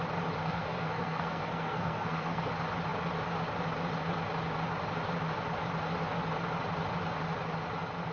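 Diesel railcar's engine idling steadily at a standstill, a constant low hum with no change in pace, beginning to fade out near the end.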